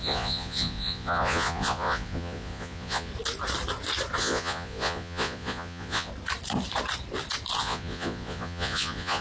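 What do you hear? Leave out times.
Close-miked eating sounds of local chicken curry and rice eaten by hand: irregular sharp clicks and crackles of chewing and biting.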